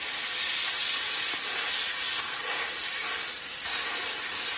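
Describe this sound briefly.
Plasma cutter cutting through thick steel plate.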